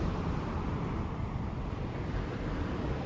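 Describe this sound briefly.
Sea waves washing in on the shore.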